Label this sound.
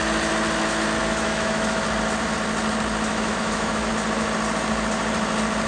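generator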